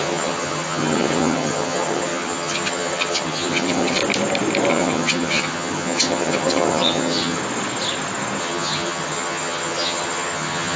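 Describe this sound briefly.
Small metal clicks and taps of a hex key and screw as a bar-end cap is fitted onto a motorcycle handlebar grip, a few of them sharp. Underneath runs a steady, high chirring of crickets.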